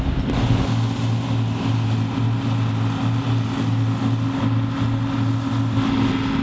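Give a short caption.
Vintage John Deere 630 combine running while it harvests wheat: a steady engine drone with the noise of the working machinery, its pitch shifting slightly a few times.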